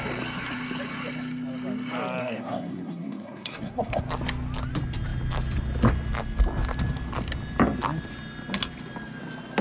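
Steady low hum of a fishing boat's engine, then a run of scattered knocks and clicks of rod and reel handling from about three and a half seconds in, with voices on deck in the background.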